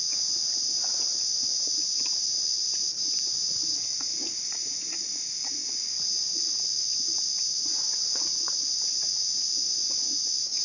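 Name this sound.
insects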